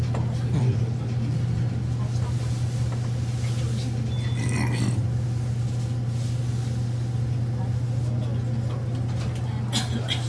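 Steady low hum inside a Schindler high-speed traction elevator cab at the top landing, with faint voices about halfway through.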